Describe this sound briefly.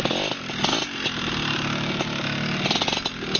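Three-wheeled ATV engine revving up and dropping back over and over as it is ridden hard, with rattling and clattering.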